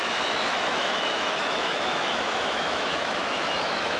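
Steady crowd noise from a large football stadium crowd, with a few faint high whistles over it.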